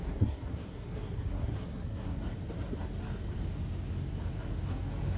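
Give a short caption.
Steady low rumble of a vehicle engine and road noise.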